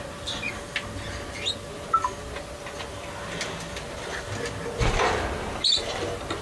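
Pet budgerigars giving short scattered chirps and small clicks, the loudest a sharp high chirp about five and a half seconds in, with a brief rustle just before it. A faint steady hum sits underneath.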